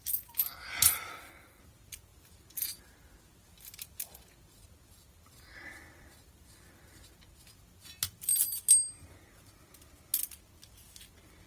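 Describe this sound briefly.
Metal lightsaber hilt sections being slid off a threaded rod and set down.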